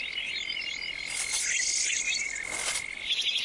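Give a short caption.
Insects trilling.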